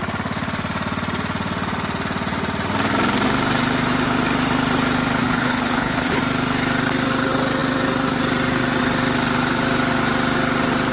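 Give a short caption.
Craftsman lawn tractor's engine running steadily.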